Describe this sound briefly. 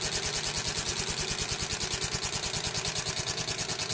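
30-watt fiber laser engraver etching ceramic tile: a steady, rapid buzzing with a hissy high edge as the beam's scanning head sweeps back and forth over the design.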